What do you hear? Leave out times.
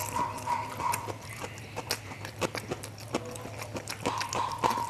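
Close-up chewing and crunching of fried rice and onion crackers eaten by hand.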